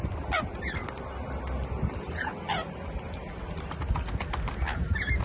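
Rainbow lorikeets splashing and flapping in a small tub of water, with a few short falling chirps. The splashing is loudest at the very end.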